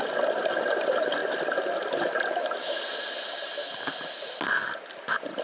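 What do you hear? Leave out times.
Scuba diver breathing through a regulator underwater.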